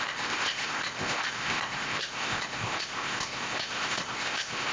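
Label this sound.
forging hammer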